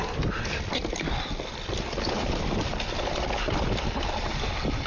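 Hardtail mountain bike clattering at speed down a rough trail: many irregular sharp knocks and rattles from the bike hitting bumps, over a constant low rumble.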